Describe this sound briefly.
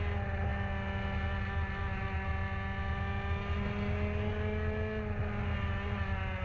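Racing kart engine heard from on board, running hard throughout. Its pitch dips briefly and climbs again several times as the kart lifts for each turn of the oval and accelerates out onto the straight.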